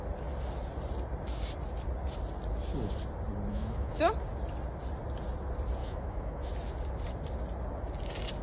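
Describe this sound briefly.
Steady, high-pitched chorus of crickets in the grass, over a low rumble.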